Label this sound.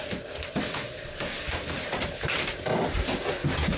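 handling noise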